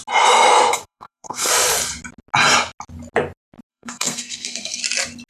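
A man breathing hard through his mouth in about five separate hissing breaths, each less than a second long, as his mouth burns from very hot chicken wings.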